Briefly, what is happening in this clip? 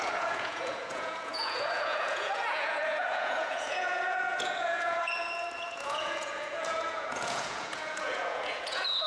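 Futsal in an echoing sports hall: players calling out, sneakers squeaking on the wooden floor, and the ball thudding off feet and floor.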